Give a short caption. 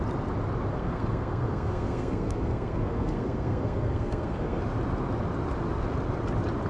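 Steady rush of river current flowing below a dam spillway.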